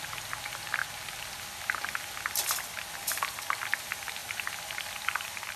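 Hot oil sizzling and crackling in a wide steel frying pan as food deep-fries: a steady hiss full of quick, sharp pops, with a few louder crackles a little before the middle.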